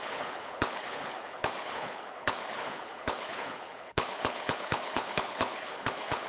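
Sig P365 XMacro 9mm ported-slide pistol firing: five slow, evenly spaced shots, then a quick string of about a dozen shots at roughly four a second. Each shot echoes briefly.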